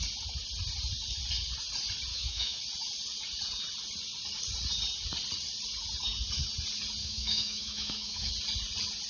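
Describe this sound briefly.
Small stone waterfall splashing steadily into a garden pond, a continuous hiss of falling water, with irregular low rumbles underneath.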